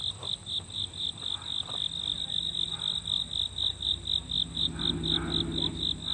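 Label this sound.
insect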